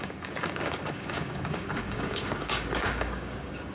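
Small crinkles and light clicks from hands handling things on a kitchen counter, with a couple of sharper clicks about three seconds in.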